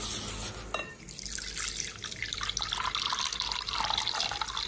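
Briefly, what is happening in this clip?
A wooden spoon stirs dry sugar and agar powder in a glass bowl, with scraping and light clicks against the glass.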